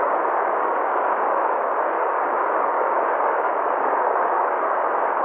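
Steady rushing of a shallow stream flowing fast over rocks, an even hiss without splashes or changes.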